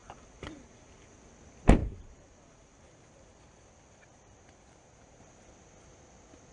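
A car door of an SUV slammed shut once, about one and a half seconds in, after a couple of light clicks of handling. A steady high buzz of insects runs underneath.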